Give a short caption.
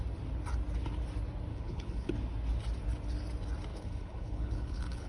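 Small fabric coin pouch with waterproof zippers being handled: the zipper pulled, and a banknote and plastic cards scraping and clicking as they slide in and out of its pockets. A steady low rumble runs underneath.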